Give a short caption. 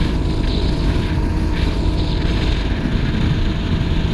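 Speedboat engine running steadily under way, with wind buffeting the microphone.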